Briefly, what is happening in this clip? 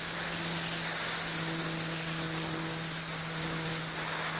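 Parkzone Radian's electric motor and propeller humming steadily in flight, heard from the plane's own camera, with wind rushing past the airframe.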